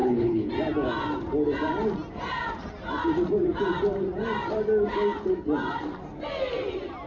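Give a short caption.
Squad of cheerleaders shouting a rhythmic cheer in unison, punctuated by sharp hand claps, with crowd voices mixed in.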